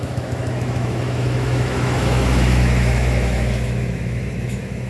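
A motor vehicle's engine and tyres passing on the road close by, swelling to a peak about halfway through and then fading.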